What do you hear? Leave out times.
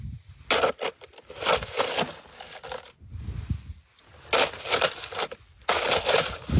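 Snow-laden spruce brush being struck and thrashed with a long-handled hand tool: a run of irregular crunching, rustling hits.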